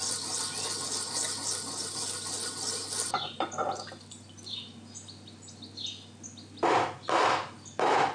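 Bamboo whisk scraping fast against a ceramic bowl, whisking matcha, for about three and a half seconds. Then a short pour into a cup. Near the end come three loud knocks as a stainless steel jug is handled on the counter.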